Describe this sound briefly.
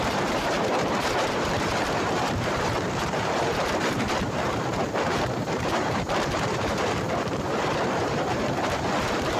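Loud, steady wind rush on a handheld phone's microphone while riding a motorcycle, the wind noise covering the motorcycle's engine and road noise.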